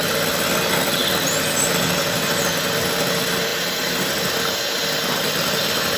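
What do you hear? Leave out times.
Electric hand mixer running steadily.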